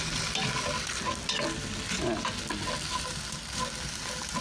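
Beef chunks, onion and celery sizzling in a hot cast iron skillet, with a steady frying hiss. A wooden spatula stirs the food and knocks sharply against the pan about once a second.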